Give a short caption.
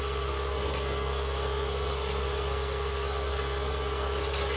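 Skid steer engine running steadily.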